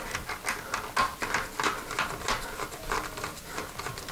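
Ratcheting screwdriver clicking in short, irregular strokes, about three a second, as it turns a toilet seat hinge bolt down into its wing nut.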